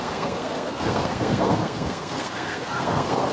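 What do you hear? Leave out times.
Wind buffeting a phone's microphone, coming in irregular louder gusts.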